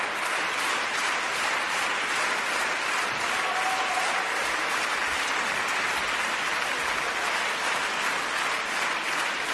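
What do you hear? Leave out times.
Large concert-hall audience applauding steadily, a dense even wash of clapping.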